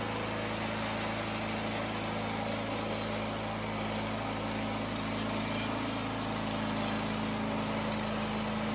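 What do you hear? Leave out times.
Woodland Mills HM130MAX portable bandsaw mill running steadily, its single-cylinder petrol engine under load as the blade cuts along a squared log.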